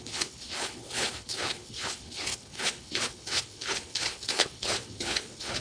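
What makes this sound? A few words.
shaving brush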